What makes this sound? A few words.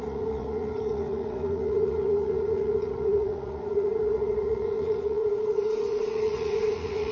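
pottery wheel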